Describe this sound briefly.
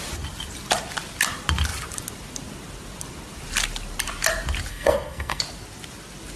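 Clear slime with metallic foil flakes being pressed and stretched by hand, giving scattered sharp clicks and pops.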